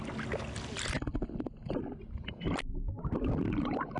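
Shallow water sloshing and splashing as a small bream is let go by hand. About a second in, the action camera goes underwater: the sound turns muffled, with gurgling and several sharp knocks.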